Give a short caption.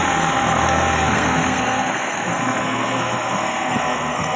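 Massey Ferguson 385 tractor's four-cylinder diesel engine running under load as it works loose soil, with a whine over the engine note.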